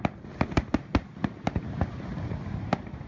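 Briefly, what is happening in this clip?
Aerial fireworks display: shells bursting in a rapid, irregular string of sharp bangs.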